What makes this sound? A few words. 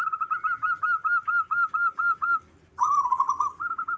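zebra dove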